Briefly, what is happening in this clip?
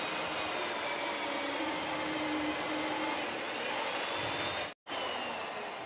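Stand-mounted electric diamond core drill with a water-fed bit running steadily as it bores into a concrete floor: a constant motor whine over a coarse grinding noise.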